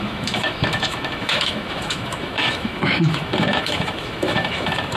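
Close-up eating sounds of rice and curry eaten by hand: irregular wet chewing and lip smacks with scattered sharp clicks, some from fingers working the food on a steel thali.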